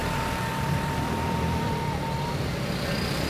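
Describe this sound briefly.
Motorcycle engine running steadily on the move, with wind noise rushing over the microphone.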